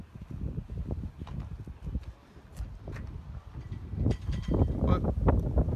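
Wind buffeting the microphone: an uneven, gusty low rumble, with a few faint knocks a little after the middle.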